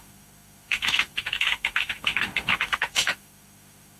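Computer keyboard typing: a quick run of about a dozen keystrokes starting about a second in, with the last stroke the loudest.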